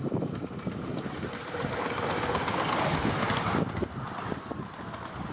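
Miniature steam locomotive passing close by with its train, its running noise swelling to loudest about two and a half to three and a half seconds in and easing as it goes past.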